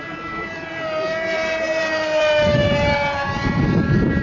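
RC model airplane's motor and propeller whine, growing louder and then falling in pitch as the plane flies past at speed. A rough low rumble joins about two and a half seconds in.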